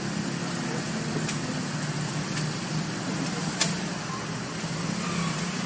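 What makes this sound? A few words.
ambient noise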